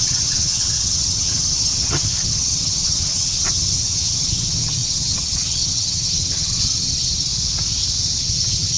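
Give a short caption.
A steady high-pitched insect chorus that does not let up, with a low rumble underneath.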